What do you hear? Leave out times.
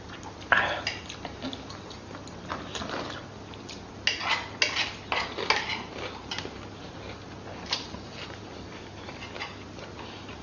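Eating by hand from a serving tray: scattered short clicks and scrapes of fingers gathering rice against the tray, mixed with chewing and mouth sounds. A faint steady low hum runs underneath.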